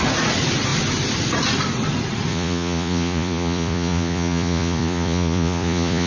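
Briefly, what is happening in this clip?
Meat frying in a large steaming wok, a steady hiss.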